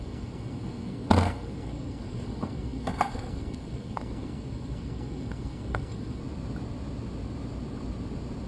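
A bicycle being handled and parked at a rack: two loud, sharp clunks about two seconds apart, then a few faint clicks, over a steady room hum.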